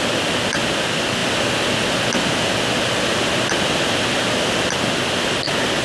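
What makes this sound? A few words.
computer mouse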